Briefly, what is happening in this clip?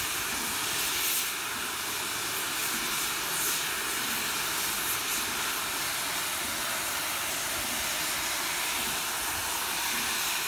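LMS Royal Scot class steam locomotive No. 46100, standing and blowing off steam in a steady loud hiss.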